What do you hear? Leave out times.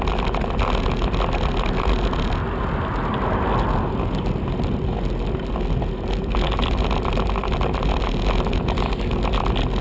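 Steady rumble of a bicycle riding over a rough, broken road surface, picked up by a bike-mounted camera with many small knocks and rattles, while cars pass.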